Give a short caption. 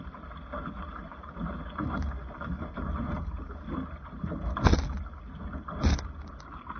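Water rushing along and slapping against the hull of a Topper Sport 14 sailing dinghy under way, over a low wind rumble on the microphone. Sharp knocks from waves striking the hull come now and then.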